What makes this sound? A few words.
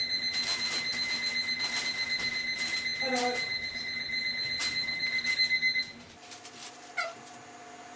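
alarm clock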